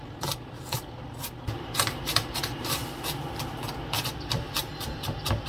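Chef's knife chopping garlic on a plastic cutting board: irregular sharp taps of the blade against the board, about two to three a second, as the cloves are minced finely.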